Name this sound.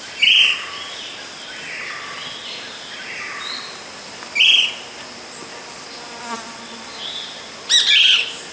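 flycatcher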